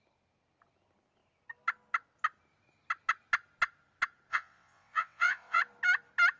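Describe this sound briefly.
Hen-turkey yelping on a hunter's hand-worked turkey call, made to draw in gobblers.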